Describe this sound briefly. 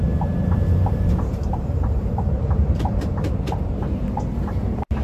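A Scania K360iB coach running on the road, a steady low engine and road rumble.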